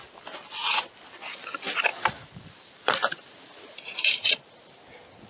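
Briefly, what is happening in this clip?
Wood rubbing and scraping as a small timber block is handled in gloved hands against a squared beam, in a few short bursts.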